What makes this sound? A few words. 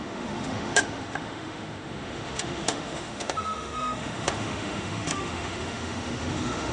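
socket wrench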